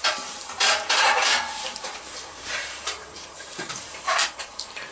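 Metal skewer clinking and scraping against a stainless steel bowl as chunks of marinated meat are pushed onto it, with a few sharp clinks in the first second and a half and another near the end.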